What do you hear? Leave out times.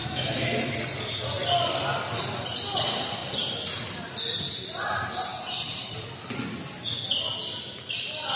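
A basketball bouncing on a hardwood court in a large hall, several separate thuds, over steady background chatter from players and onlookers.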